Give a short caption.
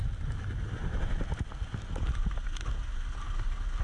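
Wind buffeting the microphone aboard an outrigger boat underway in choppy sea, a steady heavy rumble with gusts.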